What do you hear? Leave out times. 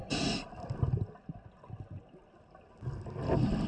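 Scuba diver breathing underwater through a regulator.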